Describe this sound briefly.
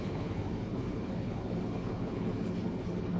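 A 1994 TMC RTS transit bus's Detroit Diesel Series 50 engine and Allison VR-731 automatic transmission under way, heard from inside the bus.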